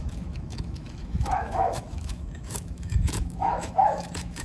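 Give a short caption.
Work Tuff Nomad field knife shaving curls off a stick of dry wood to make feather sticks, in many short scraping strokes with a couple of dull knocks. A dog barks a few times over it, mostly in quick pairs.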